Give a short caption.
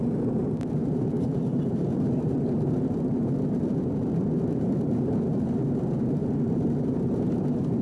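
Steady cabin noise inside an Airbus A330-300 jetliner at cruise: an even, low rumble of engine and airflow noise that does not change.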